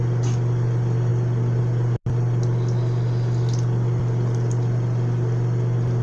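Water splashing at a bathroom sink as cold water is splashed onto the face, over a steady low hum. The sound cuts out for an instant about two seconds in.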